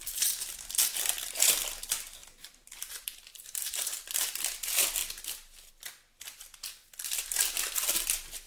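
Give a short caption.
Foil trading-card pack wrappers being torn open and crinkled by hand, in repeated bursts of crackling.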